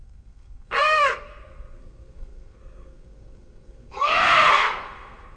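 Two long cawing calls like a crow's, about three seconds apart, each rising then falling in pitch and followed by a faint echo. They play from a vinyl record over a steady hum and surface crackle.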